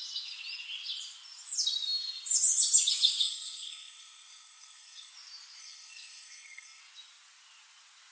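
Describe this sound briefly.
Birds chirping in fast trills of high repeated notes, coming in bursts with quieter gaps between them.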